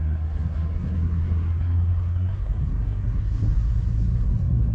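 Four-wheel-drive vehicle's engine running steadily while driving on beach sand, heard from inside the cabin along with tyre and body noise. The engine note rises slightly about halfway through.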